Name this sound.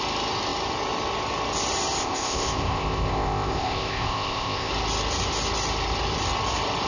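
spray gun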